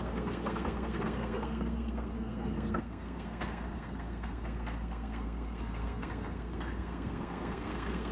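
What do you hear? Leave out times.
Komatsu D31PX crawler bulldozer's diesel engine running under load, with steel tracks clanking and broken stone scraping and crunching as the blade pushes into the rubble.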